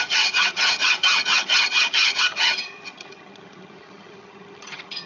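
Hacksaw sawing into a bike lock with quick back-and-forth strokes, about four a second, the blade ringing on the metal; it stops about three seconds in, followed by a couple of faint clicks near the end.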